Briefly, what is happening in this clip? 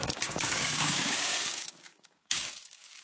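Concrete mixer drum churning crushed stone, sand and water: a gritty, crackling rattle of tumbling stone, heard in four short takes that break off abruptly.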